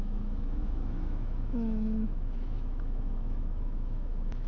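Steady low rumble of a motor vehicle, with a short vocal sound about two seconds in.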